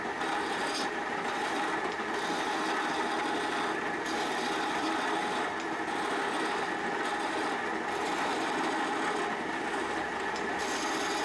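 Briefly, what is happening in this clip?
Hand-held turning chisel scraping and cutting a small piece of wood spinning on a lathe: a steady rasping with the lathe's running hum underneath.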